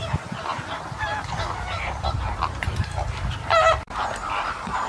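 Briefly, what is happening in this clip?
A flock of greater flamingos calling, many short calls overlapping without pause.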